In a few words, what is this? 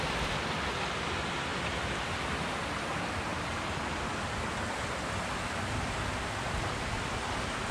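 stream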